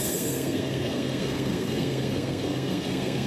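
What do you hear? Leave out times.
A long container freight train of loaded flat wagons rolling steadily past, its wheels rumbling on the rails.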